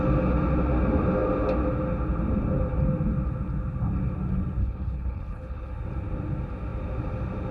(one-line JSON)
{"title": "Kaliningrad, Russia, auto and railway bridge", "date": "2019-06-08 19:00:00", "description": "contact microphones on auto and railway bridge constructions...and I was asked by security what I am doing here....", "latitude": "54.71", "longitude": "20.49", "altitude": "1", "timezone": "Europe/Kaliningrad"}